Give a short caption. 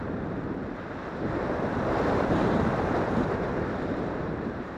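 Wind rushing over an on-board camera on an electric RC plane.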